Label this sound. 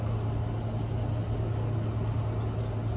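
handling noise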